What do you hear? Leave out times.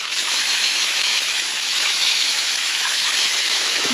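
Garden hose spraying water onto cleaned blue crabs on a concrete driveway.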